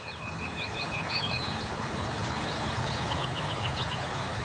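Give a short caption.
Small birds chirping again and again over a steady rushing background noise.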